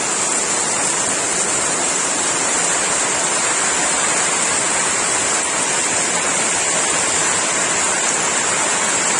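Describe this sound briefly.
Heavy monsoon rain falling on tree leaves and a waterlogged grassy yard, a steady, even hiss with no letup.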